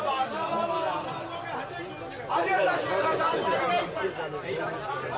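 Speech: men talking over one another in a large hall, the orator's voice coming through the microphone.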